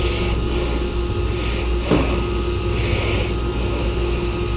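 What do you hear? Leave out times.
Steady machinery hum with a constant tone and a low rumble underneath.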